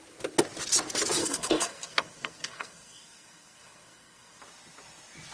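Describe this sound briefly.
Handling clatter.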